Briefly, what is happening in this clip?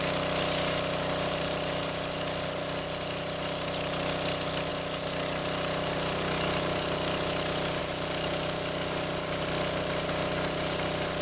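Small engine-driven water pump running steadily, pumping water out of a lake.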